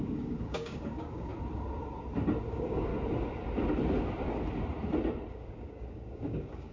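JR Central 373-series electric train running along the track, heard from inside the carriage: a steady rumble of wheels on rail with occasional sharp clicks over rail joints, getting quieter near the end.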